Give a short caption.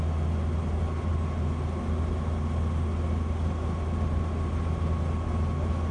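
A Land Rover Series 3's 2.25-litre four-cylinder petrol engine pulling at a steady cruise with road noise: an even, loud low drone with a faint steady whine above it.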